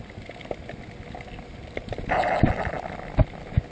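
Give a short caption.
Muffled underwater water noise picked up by a camera moving through the sea.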